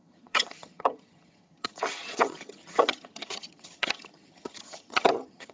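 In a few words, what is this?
hockey stick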